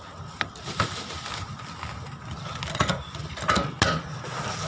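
A hand pop-rivet tool setting rivets through roof insulation: about five sharp metal clicks and snaps, spread over a few seconds, with the loudest two near the end.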